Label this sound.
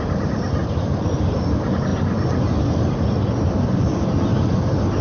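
ambient noise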